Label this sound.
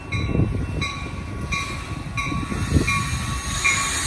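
crossing bell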